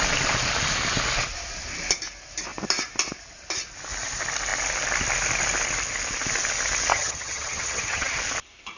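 Fish curry boiling hard in a metal wok over a wood fire, a steady sizzling hiss that cuts off and returns once. Near the end it drops to quieter, irregular clicks of a metal spoon stirring against the wok.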